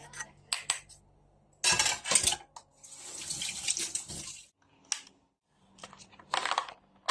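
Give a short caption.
A spoon stirring and scraping in a saucepan, with clinks of kitchen utensils against the pot, in repeated bursts separated by short pauses.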